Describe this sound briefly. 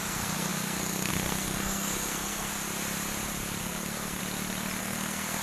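Distant vehicle engine, a steady low hum that slowly fades away.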